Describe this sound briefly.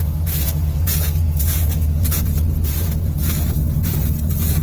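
Chevrolet Silverado 2500HD pickup's V8 engine idling steadily, with footsteps crunching in snow.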